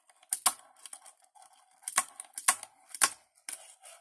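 A fingerboard doing ollies on a wooden table: about five sharp clacks as the tail pops and the board lands, with the small wheels rolling on the tabletop in between.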